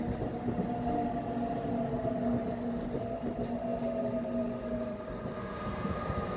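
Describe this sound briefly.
Seoul Metro Line 4 VVVF electric train pulling into a station, its cars rolling past with wheels clattering over the rail joints.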